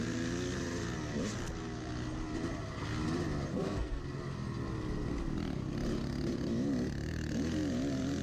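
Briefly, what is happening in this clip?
Yamaha dirt bike engine heard up close from the rider's position, its pitch rising and falling over and over as the throttle opens and closes while riding a trail.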